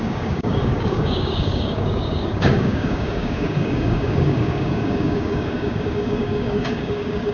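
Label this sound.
sawmill machinery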